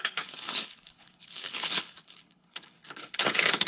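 Steel chain links clinking and jangling as they are gathered by hand, in several bursts with short pauses between.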